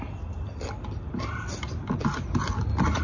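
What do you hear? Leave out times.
Eating with the fingers from a plate: scattered small clicks and taps of fingers and food on the dish, with mouth sounds of eating.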